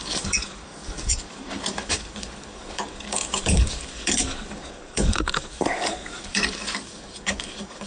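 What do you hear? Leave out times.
Ratchet wrench clicking in short runs as screws and studs are undone from a Peugeot 103 moped engine's crankcase, with irregular clinks of metal tools and parts.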